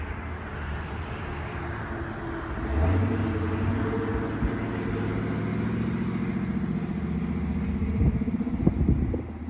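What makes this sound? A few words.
car engine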